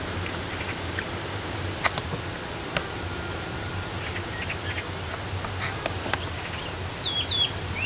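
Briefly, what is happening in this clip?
Open-air ambience with a steady hiss and scattered small clicks.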